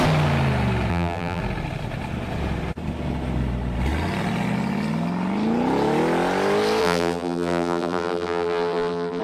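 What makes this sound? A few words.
car exhaust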